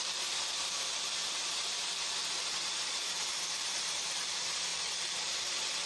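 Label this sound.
angle grinder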